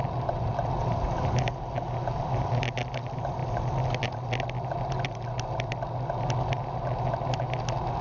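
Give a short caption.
Wind and road noise from a handlebar-mounted camera on a road bicycle riding a wet road: a steady, loud rush with scattered small clicks and rattles from the road.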